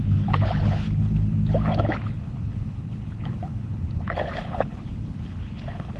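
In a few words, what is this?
wading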